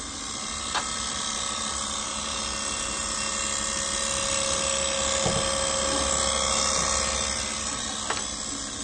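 Toyota Prius ABS actuator pressure pump running continuously with a steady whir. It keeps running because the brake accumulator cannot build or hold pressure: the accumulator has failed.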